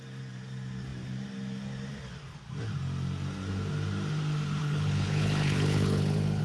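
A motor vehicle's engine running close by on the road, a steady low drone that gets louder about two and a half seconds in and is loudest near the end as the vehicle passes.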